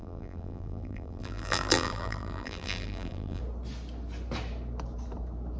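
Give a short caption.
A plate and metal utensils clattering against the countertop and each other.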